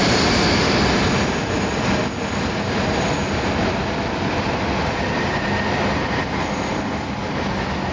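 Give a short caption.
Hokuriku Shinkansen E7/W7-series train pulling out along the station platform.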